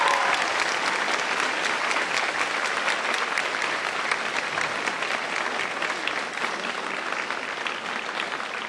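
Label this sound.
applause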